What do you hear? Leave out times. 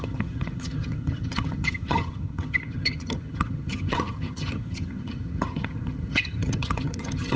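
Tennis ball being hit back and forth on a hard court.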